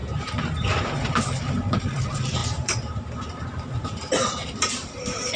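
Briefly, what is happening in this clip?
Inside a moving bus.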